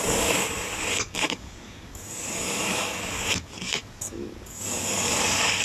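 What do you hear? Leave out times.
Kitchen knife slicing down through pink kinetic sand, four slow cuts: each a soft gritty swish ending in a sharp tap as the blade reaches the table.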